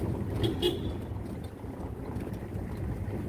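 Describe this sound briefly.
Steady engine and tyre rumble of a vehicle driving on an unpaved gravel road, heard from inside the cab.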